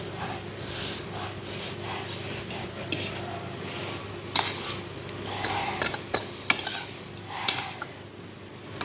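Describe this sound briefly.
A fork and spoon clink and scrape against a bowl of extra-spicy instant noodles as they are stirred and lifted.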